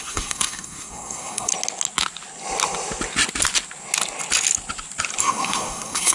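Irregular sharp clicks and ticks from forceps and a small wobbler's metal hooks as the lure is worked free from a chub's lip. There is a quick cluster of clicks about one and a half seconds in and a louder one near three and a half seconds in.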